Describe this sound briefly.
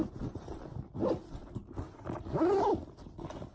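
Zipper being drawn closed around a packed Ju-Ju-Be Be Prepared fabric bag, with fabric rustling and knocks from handling the bag.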